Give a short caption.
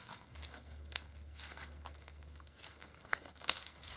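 Green slime with clay and black glitter being kneaded, stretched and folded by hand.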